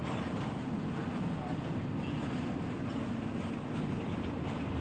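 Double-stack intermodal well cars rolling past at close range: a loud, steady noise of steel wheels on rail, with some clatter.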